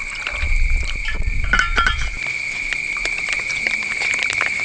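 Liquid poured over ice cubes in a metal camping mug, loudest for about two seconds near the start, with ice clinking and ticking as it shifts. Near the end a second, quieter pour trickles in from a squeezed pouch.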